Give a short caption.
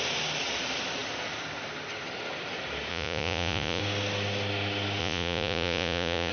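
Forklift engine running as the forklift drives and raises its bucket hopper.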